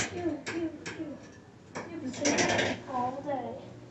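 Indistinct, quiet speech from people nearby, with a few sharp clicks early on and a short noisy rustle a little past halfway.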